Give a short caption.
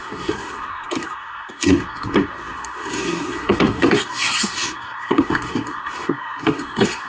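A cardboard toy box with a clear plastic window being handled and turned over.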